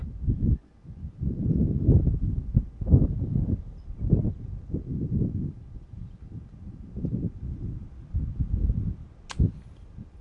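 Gusty low rumble of wind on the microphone, then near the end one sharp click of a golf club striking the ball on a short chip shot.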